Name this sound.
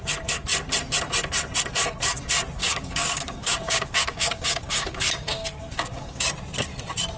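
ratchet wrench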